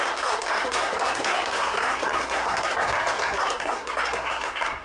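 A congregation applauding, many hands clapping in a dense patter that dies away near the end.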